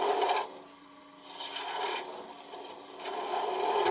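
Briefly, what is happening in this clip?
Wood lathe running with a steady hum while a skew chisel is brought against the spinning workpiece in about nine short cutting passes, each a brief scraping hiss.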